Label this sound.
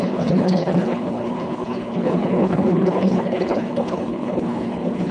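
train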